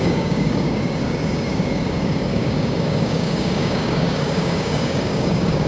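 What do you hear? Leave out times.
Single turbofan engine of an L-39C Albatross jet trainer flying aerobatics overhead: a steady rushing jet noise with several high-pitched whine tones that drift slightly in pitch as the jet manoeuvres.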